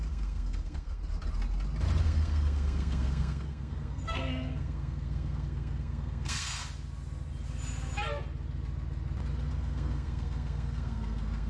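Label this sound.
truck engine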